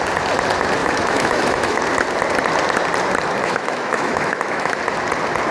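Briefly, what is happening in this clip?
The choir's final chord dies away in the chapel's reverberation.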